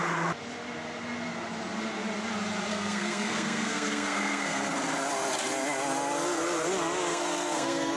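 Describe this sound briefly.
Two-stroke racing kart engines at full race pace, the revs climbing in rising whines along the straights and dropping off into corners.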